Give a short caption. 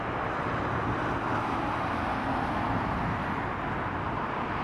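Airbus A321-231 airliner's twin IAE V2500 turbofan engines running steadily as it taxis onto the runway.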